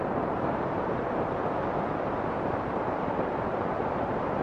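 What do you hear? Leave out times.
Steady soft white noise with little treble, even and unchanging throughout.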